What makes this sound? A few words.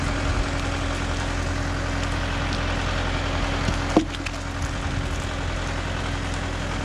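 tractor engine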